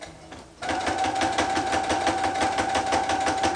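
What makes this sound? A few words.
sewing machine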